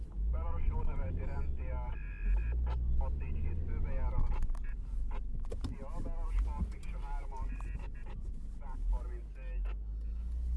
taxi message receiver, short
international city scapes and social ambiences
Magyarország, European Union